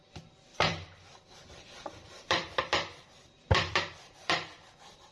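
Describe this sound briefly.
A small rolling pin rolling out thin tortilla dough: a soft rubbing with about five sharp knocks as the pin strikes the rolling surface.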